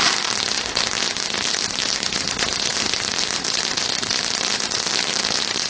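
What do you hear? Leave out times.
Brothers Fireworks 'Pure Fantasy' ground fountain crackling densely and rapidly.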